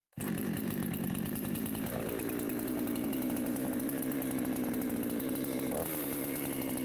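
Huter BS-45 two-stroke chainsaw engine, freshly started after standing unused for half a year, running. It cuts in abruptly under half a second in, drops in pitch about two seconds in and settles into a steady run, with two short blips near the end.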